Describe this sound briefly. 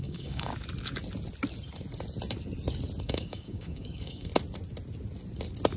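Wood campfire crackling.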